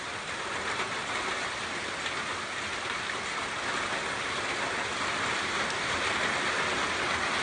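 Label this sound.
rain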